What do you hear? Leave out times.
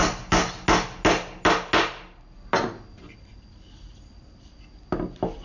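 Claw hammer driving small nails to fix a strip onto a wooden hand-plane body.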